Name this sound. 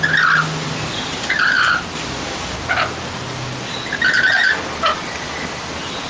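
lorikeet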